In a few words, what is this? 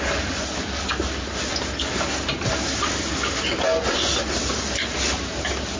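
cutlery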